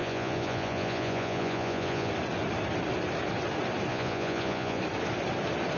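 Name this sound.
rain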